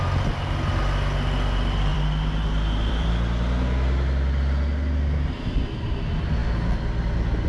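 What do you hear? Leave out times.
Diesel semi truck, a long-nose conventional tractor pulling a curtain-side trailer, accelerating away from a stop and passing close by, the engine note climbing and dropping as it shifts up through several gears.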